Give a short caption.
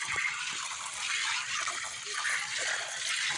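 Milk squirting in streams into a steel pail as a water buffalo is milked by hand, in a steady rhythm of short hissing squirts.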